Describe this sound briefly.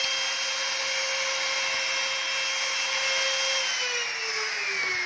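CNC router spindle running with a steady high whine over a hiss.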